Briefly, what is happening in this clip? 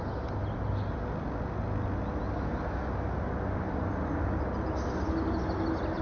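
Irish Rail 22000 class diesel multiple unit running on its underfloor diesel engines as it draws slowly into the platform and nearly stops: a steady low rumble with a hum. Birds chirp now and then.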